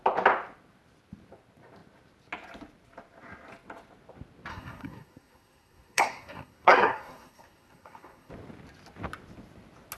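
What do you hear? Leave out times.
Cells and metal tabs of an old NiCad drill battery pack being pulled apart and handled on a wooden bench: irregular knocks, scrapes and clicks.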